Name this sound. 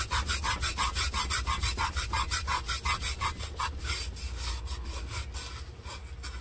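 rubbing glitter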